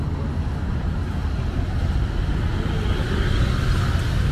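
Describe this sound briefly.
Street ambience: a steady rumble of motor traffic going by, with faint voices.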